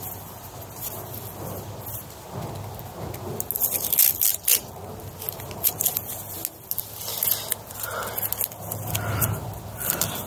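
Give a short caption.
Grafting tape being pulled off and wrapped around a fresh graft: irregular crackling and sharp clicks.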